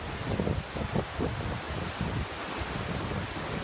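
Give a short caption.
Ocean surf washing and breaking continuously on a sandy beach, with gusty wind buffeting the microphone.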